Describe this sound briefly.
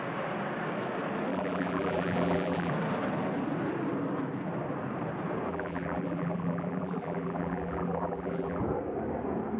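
Eurofighter Typhoon's twin jet engines, heard as a continuous jet roar from a fast jet flying a display.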